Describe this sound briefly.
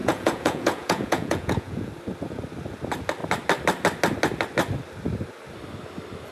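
A hand-held wood chisel is worked into a notch in a beam, chipping and prying out waste wood.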